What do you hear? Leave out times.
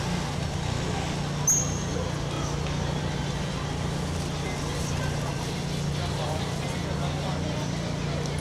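Street crowd: many indistinct voices chattering over a steady low hum.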